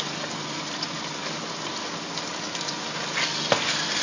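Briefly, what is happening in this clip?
Chicken, onion and capsicum in satay sauce sizzling and bubbling in a hot frying pan as a spatula stirs it through.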